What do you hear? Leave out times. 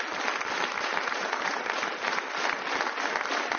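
Audience applauding: many hands clapping together in a steady, dense wash of claps.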